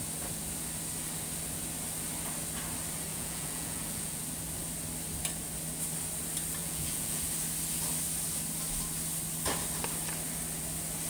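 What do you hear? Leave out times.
Rice and diced vegetables sizzling on a hot steel teppan griddle, over a steady low hum.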